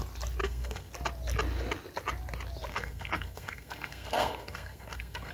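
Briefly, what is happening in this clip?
Kangal dog biting and chewing on a raw leg of meat: irregular wet clicks and crunches of teeth on meat and bone.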